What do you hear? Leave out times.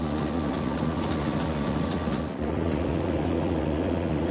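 Rice combine harvester running steadily while harvesting, its engine hum mixed with the drone of the header and threshing machinery. Its held tones shift a few times.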